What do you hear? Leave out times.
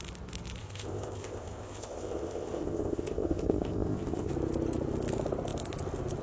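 Forest ground fire crackling as it burns through pine litter and undergrowth, with many sharp snaps.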